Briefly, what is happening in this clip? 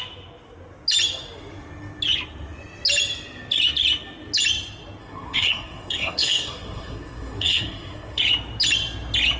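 Budgerigars calling.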